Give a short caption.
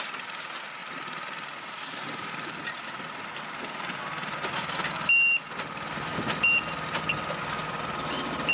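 Rail-mounted track maintenance machine running, with rapid rattling hammering from the tie-gang's track tools.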